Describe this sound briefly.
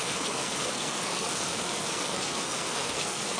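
A steady, even hiss with no strokes or breaks.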